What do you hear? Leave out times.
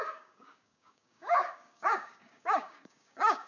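German shepherd barking.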